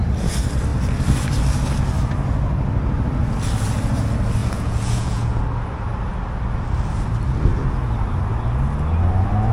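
Idling V8 engine, a steady low rumble from its exhaust, with its pitch rising briefly near the end.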